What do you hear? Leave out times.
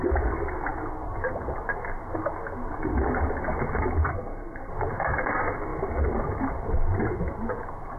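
A Bullmastiff lapping water from a drinking-fountain bubbler, with the splashing water, slowed down and dropped in pitch by slow-motion playback. It comes out as irregular low thuds and short clicks.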